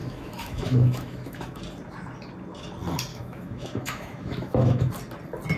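A short voice sound about half a second in and a louder, sudden one with falling pitch about four and a half seconds in, with a few small clicks and knocks between them, as at a meal table.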